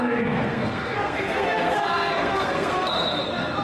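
Many overlapping voices of spectators and coaches in a large, echoing gymnasium during a wrestling bout, with a brief high steady tone about three seconds in.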